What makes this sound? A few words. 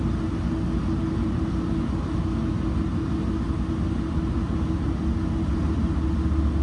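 train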